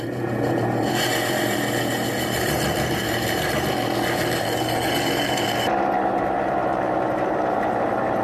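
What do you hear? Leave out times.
Wood lathe running with a hand-held turning chisel cutting a large spinning wooden pilão, a steady hiss of shavings coming off in long passes with brief breaks.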